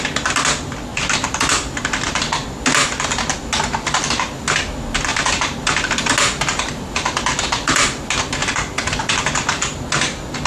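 Typing on a computer keyboard: a quick, irregular run of keystrokes, with a few louder strokes here and there.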